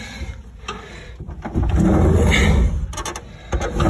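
Handling noise from a handheld phone being moved about: one loud rubbing scrape of a little over a second near the middle, followed by a few light clicks.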